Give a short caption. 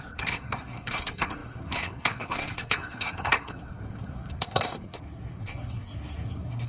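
Hand tools clinking and knocking against a car's exhaust hardware as a pipe wrench and a ratchet work the stubborn, rusty flange nuts of the exhaust mid-pipe loose. The sound is a run of irregular sharp metal knocks and clicks.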